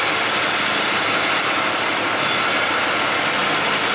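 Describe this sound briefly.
Engine running steadily, driving the hydraulics of an under-bridge work platform as its lattice tower is tilted out over the bridge rail.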